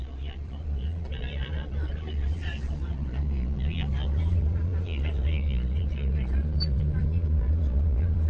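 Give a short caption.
Taxi cabin noise heard from the back seat while the car is under way.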